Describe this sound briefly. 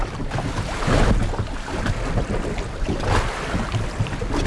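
Water sloshing and splashing unevenly, with wind noise on the microphone.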